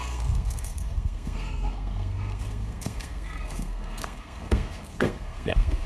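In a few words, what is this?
child voice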